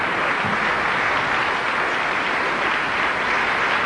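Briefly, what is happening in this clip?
Theatre audience applauding steadily at the final curtain of an opera.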